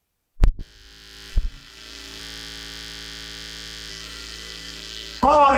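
Two loud thumps about a second apart as the audio cuts in, then a steady electrical mains hum through the sound system; near the end, loud voices of a crowd break in.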